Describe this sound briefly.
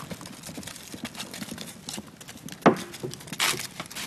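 Horses galloping across a grass pasture, their hooves a run of soft irregular thuds.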